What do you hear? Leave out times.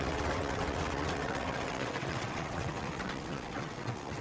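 Stone jaw crusher running and crushing rocks as they are fed into its jaws: a loud, steady mechanical noise over a low drone from the drive.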